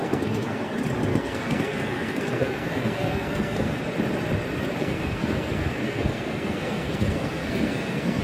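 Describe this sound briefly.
Miniature railway train running along its track, heard from on board: a steady rumble of wheels on the rails with a fast clatter over the track.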